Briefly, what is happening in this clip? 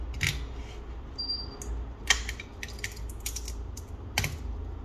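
Light clicks and taps of small tools and plastic and metal phone parts being handled on a work surface while a Samsung Galaxy A03s smartphone is taken apart. The clicks are irregular.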